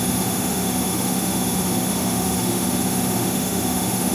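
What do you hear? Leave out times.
Samsung Eco Bubble WF70F5E2W2X front-loading washing machine on its final spin, drum held at a steady 1200 rpm. It makes an even hum with a low whine that does not change in pitch.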